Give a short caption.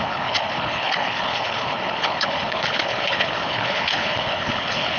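Black plastic seedling trays set down and handled on mulch, giving a handful of scattered light plastic clicks and taps.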